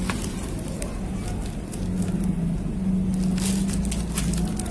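Plastic bubble wrap crinkling and crackling as it is handled, in scattered short bursts.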